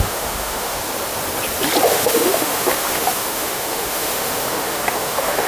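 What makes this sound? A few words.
creek water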